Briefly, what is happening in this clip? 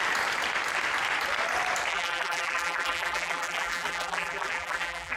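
Audience applauding in a theatre.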